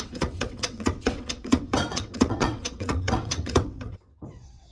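Rapid ratchet-like mechanical clicking, about five clicks a second, over a low hum; it stops suddenly about four seconds in, leaving only faint handling noise.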